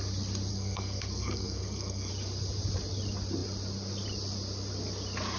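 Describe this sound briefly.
Steady high-pitched drone of an insect chorus.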